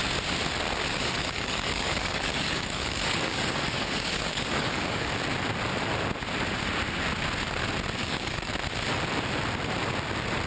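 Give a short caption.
BMW F 800 GS parallel-twin motorcycle riding on a gravel road: steady, loud wind noise on the microphone, with the engine and the tyres on gravel beneath it.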